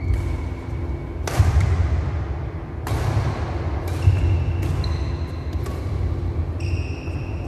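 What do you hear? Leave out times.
Badminton rally.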